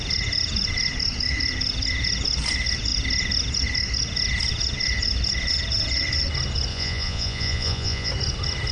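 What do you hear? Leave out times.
Night chorus of crickets and other insects.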